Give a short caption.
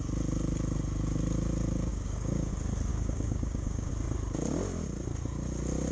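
Dirt bike engine running on a rough trail ride, its pitch rising and falling with throttle and gear changes. A few sharp knocks break through during the ride.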